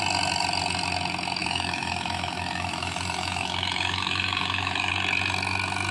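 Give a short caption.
Antique tractor engine running steadily.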